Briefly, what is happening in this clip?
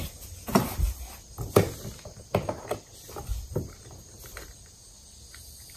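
Scattered small clicks and plastic knocks as a car door courtesy light is swapped, the new logo projector light plugged in and fitted into the bottom of the door panel.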